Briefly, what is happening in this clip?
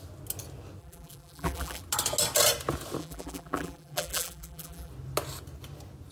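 Packaging being opened and handled by hand.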